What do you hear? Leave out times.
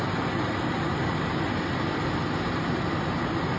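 Fire trucks' diesel engines idling with a steady low rumble.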